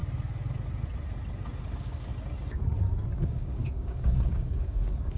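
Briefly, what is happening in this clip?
Inside a car driving on a dirt road: a steady low rumble of engine and tyres, with a few knocks from bumps.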